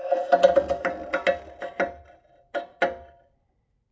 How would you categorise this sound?
Sound effects > Other mechanisms, engines, machines